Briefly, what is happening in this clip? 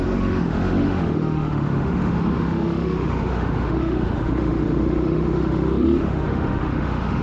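Dirt bike engine running under way, its pitch rising and falling as the throttle is opened and closed.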